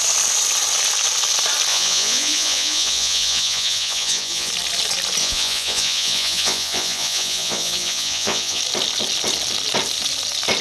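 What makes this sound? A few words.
frying food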